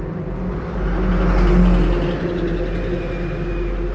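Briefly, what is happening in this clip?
Road traffic over a steady hum.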